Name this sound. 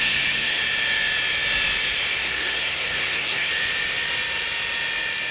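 jet engine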